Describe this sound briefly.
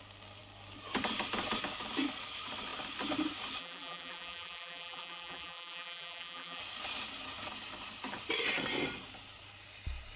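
Sliced onions and bay leaves frying in hot oil in a clay cooking pot, sizzling.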